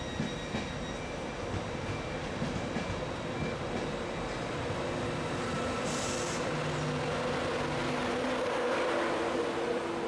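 Passenger train running past along the platform: a continuous rumble of wheels on rails with a steady hum beneath it, and a short hiss about five and a half seconds in. It grows slightly louder towards the end as the rear vehicles pass.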